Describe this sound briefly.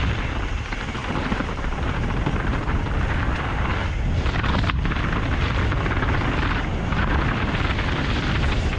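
Canyon Strive enduro mountain bike descending a dirt and rocky trail at speed: a steady rush of wind on the microphone over tyre roar and the rattle of the bike.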